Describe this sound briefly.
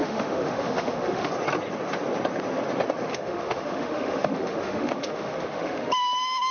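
Narrow-gauge steam train running: steady rumble and clatter of the locomotive and carriages on the rails.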